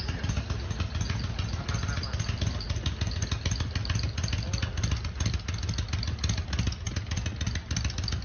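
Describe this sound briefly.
Yamaha XV535 custom bobber's V-twin engine idling steadily with an even, rapid low pulse and a solid, full sound.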